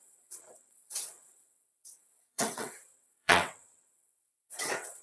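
Black mustard seeds popping in hot oil in a kadai during tempering: about seven sharp, irregular pops with short gaps between them, a sign that the oil is hot enough and the seeds are starting to splutter.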